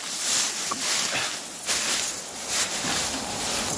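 Tall dry grass rustling and swishing against clothing and a pushed bicycle, in several separate brushes about a second apart.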